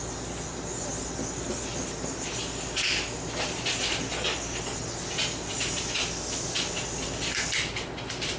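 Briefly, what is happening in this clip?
Small handheld butane torch hissing steadily as its flame is passed over wet epoxy resin to pop surface bubbles.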